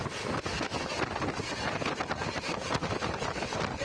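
Moving passenger train heard from inside the coach: a steady running rumble with irregular rattling, and wind buffeting the microphone.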